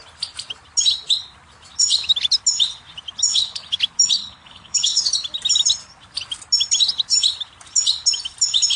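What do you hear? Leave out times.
European goldfinch singing: a rapid, tinkling run of high twitters and trills, going on in long phrases with a couple of short breaks.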